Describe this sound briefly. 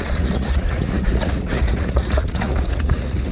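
Downhill mountain bike running fast down a rooty dirt trail: wind rushing over the microphone, with the tyres, chain and frame rattling and knocking continuously over roots and bumps.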